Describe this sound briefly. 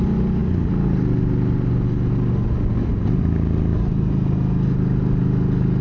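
Yamaha V Star 1300 V-twin motorcycle engine running under way along a country road, its note rising and falling several times as the throttle and gears change.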